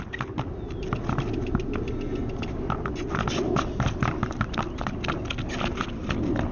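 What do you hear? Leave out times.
A horse's hooves striking a concrete pad in sharp clicks. A few scattered strikes come first.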